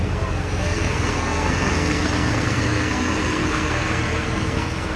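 Steady low hum of an idling engine, with a faint steady tone held over it.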